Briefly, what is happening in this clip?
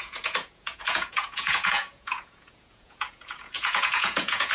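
Leobog K21 mechanical keyboard with clicky blue switches being typed on: fast runs of sharp keystroke clicks broken by a few pauses.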